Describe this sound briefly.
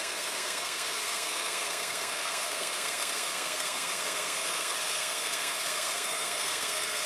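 Crawler tractor's engine running steadily at a constant speed.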